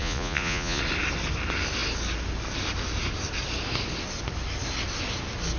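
Chalk writing on a blackboard: faint, short scratches and taps of the chalk, one stroke after another.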